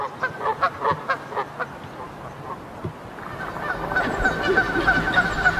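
A run of goose honks, sampled at the opening of an instrumental beat track: short pitched calls in quick succession. From about halfway a sustained wavering tone builds and grows louder beneath them.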